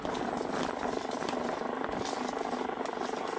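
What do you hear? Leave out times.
Cake batter being stirred by hand in a plastic bowl with a metal utensil: repeated light scrapes and taps against the bowl, over a steady background hum.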